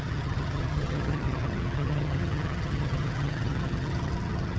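Scania truck's diesel engine idling steadily with an even low drone.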